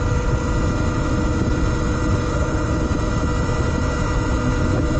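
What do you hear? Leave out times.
Electric motor of a Talaria Sting R MX4 e-bike whining at a steady cruising speed.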